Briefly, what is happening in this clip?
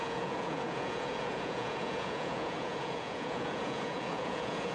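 Norfolk Southern freight train approaching and passing.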